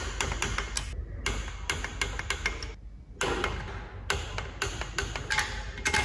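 Torque wrench ratchet clicking in quick runs as it tightens small bolts to a low torque, with two short pauses between the runs.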